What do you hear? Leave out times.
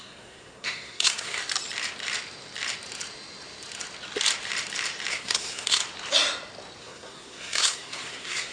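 The joint motors of the HRP-2m Next humanoid robot whirring and buzzing in irregular bursts as it moves its limbs at a very slow speed, with a few sharp clicks in between.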